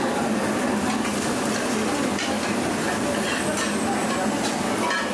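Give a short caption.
Salmon and beef sizzling steadily on a flat steel teppanyaki griddle, with a few light metallic clinks now and then.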